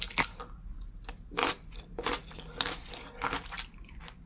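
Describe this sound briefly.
Close-miked chewing of green grapes and a pickle: wet crunching, biting and mouth clicks throughout.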